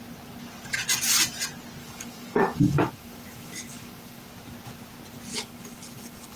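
Dough thumped down and pressed by hand on a wooden cutting board: one sharp thump followed quickly by two softer ones, after a brief rustle of hands or a plastic glove. A faint steady hum underneath.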